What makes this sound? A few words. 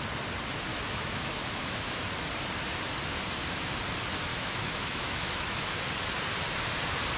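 stream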